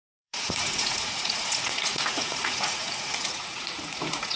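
Chopped onion and garlic sautéing in oil in a nonstick frying pan: a faint steady sizzle with scattered sharp crackles and pops, starting about half a second in.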